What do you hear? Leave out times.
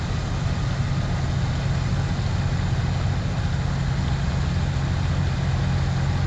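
Steady low drone of a small cruise ship's engines carrying across calm water as the ship moves slowly past, growing slightly louder as it comes nearer.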